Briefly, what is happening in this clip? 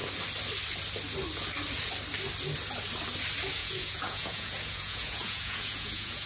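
Irregular wet splashing and slurping of a large white pig feeding at a trough in a water-covered pen.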